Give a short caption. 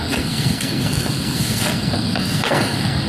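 Machete chopping through a bundle of red paper firecracker tubes on a wooden block: about seven sharp, irregularly spaced strikes.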